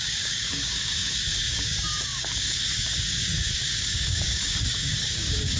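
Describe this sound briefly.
Steady, high-pitched chorus of insects droning without a break.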